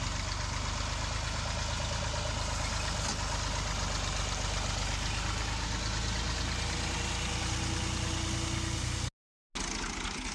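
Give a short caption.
Massey Ferguson 240 tractor's three-cylinder diesel engine running steadily.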